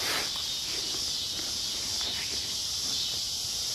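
Steady high-pitched chorus of insects buzzing in the background, with a few faint small ticks.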